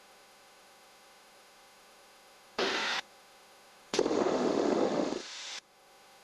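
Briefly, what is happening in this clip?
Steady hiss and hum from an aircraft's radio and intercom audio feed, broken by three short bursts of radio static.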